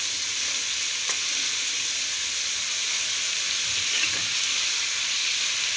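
Shredded cabbage, carrot and green capsicum sizzling steadily in hot oil in a kadhai while a steel spoon stirs them.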